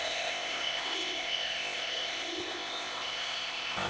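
Electric hand mixer running steadily, its beaters whipping boiled potatoes into mashed potatoes in a metal pot.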